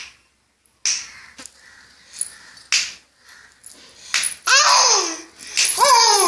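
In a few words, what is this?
baby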